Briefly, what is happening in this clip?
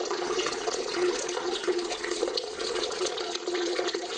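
Water running in a steady, unbroken stream, like a tap left on, with a faint steady hum beneath it.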